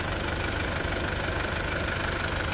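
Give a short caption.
SsangYong Korando's engine idling steadily.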